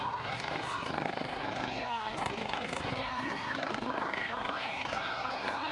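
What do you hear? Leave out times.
Many people talking at once, with no single voice clear, over the steady drone of a helicopter flying overhead.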